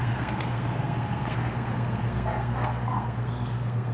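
A few light clicks of small camping gear being handled over a steady low hum, with a dog barking faintly a couple of times around the middle.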